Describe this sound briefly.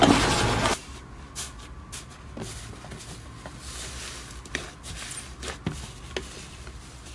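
Hands squeezing and kneading fluffy slime.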